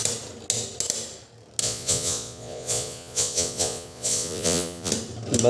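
Two Beyblade Burst spinning tops clashing in a plastic bowl stadium: a string of sharp plastic-and-metal clicks and knocks at irregular intervals over a low spinning hum.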